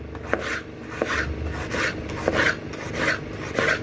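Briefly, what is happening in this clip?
Kitchen knife slicing a white radish thinly on a bamboo cutting board.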